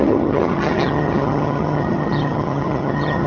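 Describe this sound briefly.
Heavy diesel machinery running steadily.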